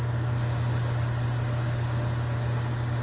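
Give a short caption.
Steady low hum with a faint hiss over it, unchanging throughout: background room noise.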